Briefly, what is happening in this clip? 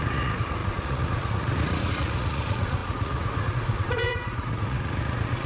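Royal Enfield motorcycle engine running steadily on the move through traffic.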